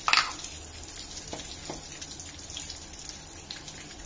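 Oil heating in a black iron kadai on a gas burner, giving a soft, steady sizzling hiss. There is one sharp click about a quarter second in and two faint ticks a little later.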